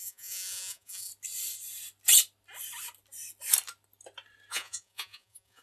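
A small knife blade cutting back a foam block glued into a wing, in a run of short rasping strokes about two a second. One loud sharp scrape comes about two seconds in, and shorter scratches and clicks follow toward the end.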